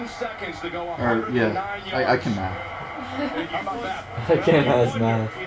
Qualla Dr. Boulder CO - Iono